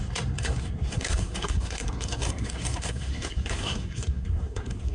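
Light clicks and taps of a spoon and plastic bowls and food containers being handled during a meal, scattered irregularly over a low steady rumble.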